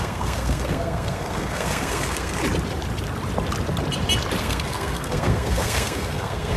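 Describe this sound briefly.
Waterside ambience: harbour water lapping against the quay, with wind rumbling on the microphone.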